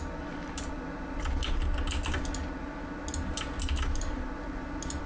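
Computer keyboard keys pressed in short, irregular taps, a dozen or so scattered clicks with some quick pairs, over a faint low hum.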